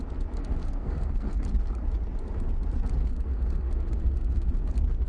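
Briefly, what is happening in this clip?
Inside the cabin of an Isuzu VehiCross driving on a dirt road: a steady, deep rumble of engine and tyres on gravel.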